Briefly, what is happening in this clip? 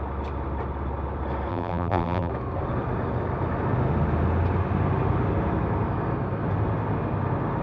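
Semi truck's diesel engine running as the truck rolls slowly forward.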